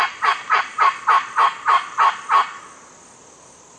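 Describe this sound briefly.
Crystal pot turkey call run in hen yelps to strike a gobbler: a few single sharp yelps.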